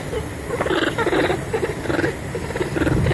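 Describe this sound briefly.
Baby long-tailed macaques squeaking and crying.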